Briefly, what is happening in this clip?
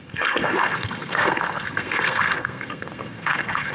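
A hooked bluefish thrashing and splashing at the water's surface beside a kayak.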